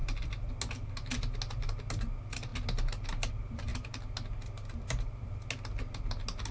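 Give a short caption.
Computer keyboard typing: a few single keystrokes.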